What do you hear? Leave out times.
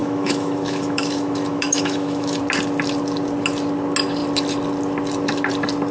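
Kitchen utensils clinking, tapping and scraping against a glass mixing bowl and a metal rice cooker pot during food prep, in many short, irregular clicks over a steady hum.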